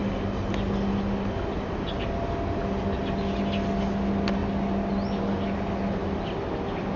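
Steady low drone and rumble of a large container ship's machinery as the ship passes close by, with a steady hum that drops out briefly twice.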